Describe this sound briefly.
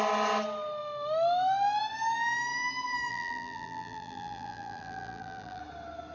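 Fire apparatus sirens.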